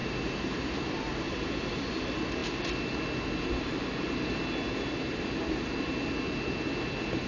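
Cabin noise of an MD-82 airliner taxiing onto the runway, its rear-mounted Pratt & Whitney JT8D-200-series turbofans running at low power: a steady rumble with a thin, constant high whine. Two faint clicks come a little past two seconds in.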